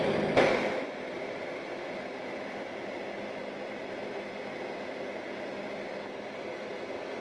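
Handheld hair dryer switched on and running, louder for about the first second, then settling into a steady whoosh of blown air with a faint constant whine.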